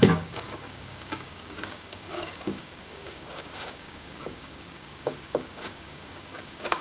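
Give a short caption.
Handling noise at a workbench.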